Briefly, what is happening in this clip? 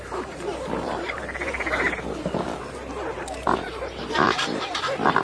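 A pelican breeding colony: many birds calling over one another in low, rough calls.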